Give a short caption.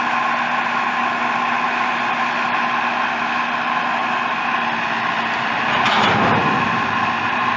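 Double-stack intermodal train's well cars rolling past on the rails.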